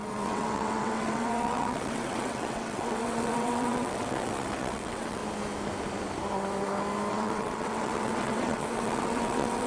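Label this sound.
motorcycle engine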